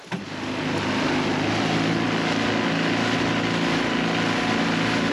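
Small outboard motor on an aluminium dinghy running steadily at speed under way, over the rush of water and wind. It comes in sharply just after the start.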